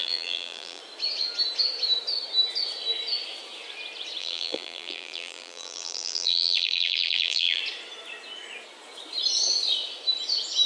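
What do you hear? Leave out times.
A small songbird singing faintly.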